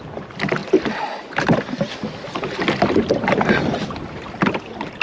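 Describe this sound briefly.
Small waves slapping and splashing irregularly against the hull of a drifting jet ski, with wind buffeting the microphone.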